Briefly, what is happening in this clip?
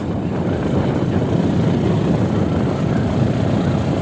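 Motorcycle pulling a loaded canopied sidecar cart, its engine running steadily with road noise as it rides along.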